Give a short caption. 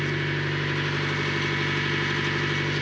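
Semi-truck diesel engine idling steadily.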